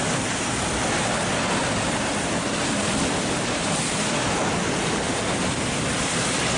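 Heavy rain and traffic on a waterlogged road: a steady wash of noise, with tyres hissing through standing water as cars pass, brightest about four seconds in. A low rumble comes in near the end.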